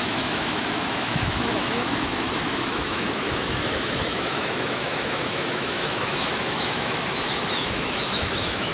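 Spring water rushing and splashing down a small earthen channel and pouring into a hollow in the bank: a steady rush.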